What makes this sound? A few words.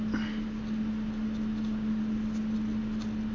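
craft knife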